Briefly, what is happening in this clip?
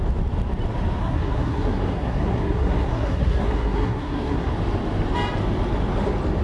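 Motorcycle engine running steadily while riding through town traffic, with road and wind noise.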